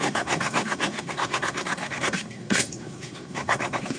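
A coin scratching the coating off a scratch-off lottery ticket in quick, rapid strokes. About two-thirds of the way in comes one sharp tap, the loudest moment, and then a few more scratches near the end.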